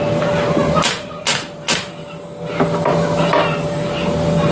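Pneumatic nail gun firing three times in quick succession about a second in, each shot a sharp snap with a hiss of air, driving nails through a wooden brace into a plywood cabinet. Two sharper knocks follow around three seconds in, the second the loudest, over a steady hum.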